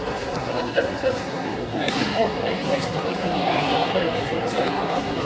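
Overlapping, unintelligible children's chatter filling a large gymnasium, with a few sharp hits of badminton rackets striking shuttlecocks, the loudest about half a second in.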